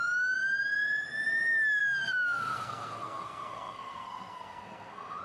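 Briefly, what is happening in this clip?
London Fire Brigade fire engine sirens.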